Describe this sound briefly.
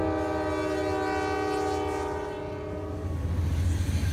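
Diesel freight locomotive horn sounding two long blasts, a short one and a long one, the standard grade-crossing signal, over the steady low rumble of the train.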